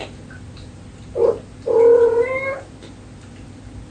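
A cat meowing twice: a short meow, then a longer one that rises slightly in pitch.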